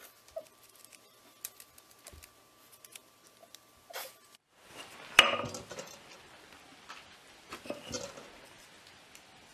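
Handling of sword fittings and the wooden handle on a workbench: small scattered clicks and taps of metal and wood. About five seconds in there is one sharp knock with a brief ring, then a few lighter knocks.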